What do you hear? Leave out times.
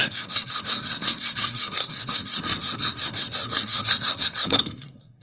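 Jeweler's saw blade cutting through thin metal sheet in quick, steady back-and-forth strokes, piercing out the background of an engraved design.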